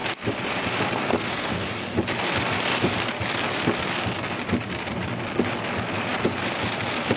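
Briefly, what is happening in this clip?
Heavy thunderstorm downpour: a steady rush of rain with a dense patter of sharp drop hits close to the microphone.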